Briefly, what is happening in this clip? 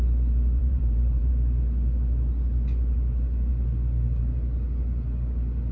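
Cabin noise of a Tokaido Shinkansen Kodama train running into a station.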